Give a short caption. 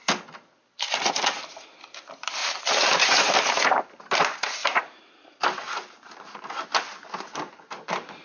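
The plastic paper tray of an HP Officejet inkjet printer being pulled out and pushed back in, with sheets of paper rustling as the empty printer is reloaded. The clatter and clicks come in bursts with short pauses.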